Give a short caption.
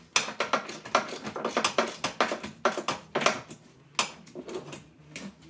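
Wrench turning a nut on a golf cart's rear leaf spring hanger bolt: a couple of isolated metal clicks.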